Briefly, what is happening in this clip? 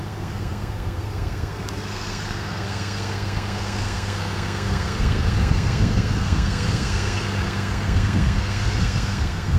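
A John Deere 3050 tractor's diesel engine running steadily under load as it drives a trailed forage harvester picking up silage grass.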